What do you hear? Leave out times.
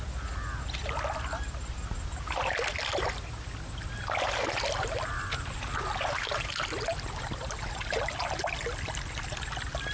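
Water trickling and splashing through a grass-and-brush weir in a shallow stream, in irregular bursts.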